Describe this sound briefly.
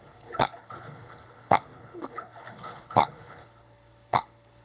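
A boy burping in a row.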